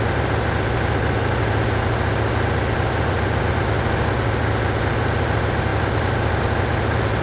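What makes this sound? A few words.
engine room machinery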